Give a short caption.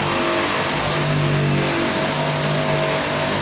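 A power cutting tool's motor running steadily with a high whine while the old windshield's urethane seal is cut out.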